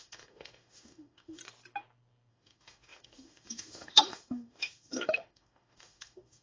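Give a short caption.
Irregular taps, clinks and handling noises on a clear, water-filled skull-shaped container.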